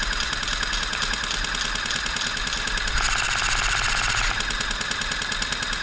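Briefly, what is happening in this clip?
Airsoft electric guns firing on full auto.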